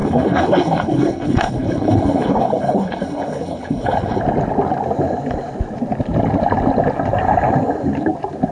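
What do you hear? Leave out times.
Scuba diver breathing through a regulator, heard underwater.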